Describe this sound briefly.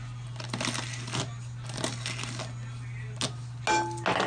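Soft rustling and small clicks of hands pulling shed hair out of a paddle brush's bristles, over a steady low hum.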